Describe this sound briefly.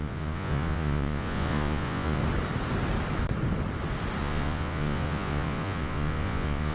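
Loud, steady rush of wind and propeller noise on the microphone of a camera riding aboard a radio-controlled model plane in flight.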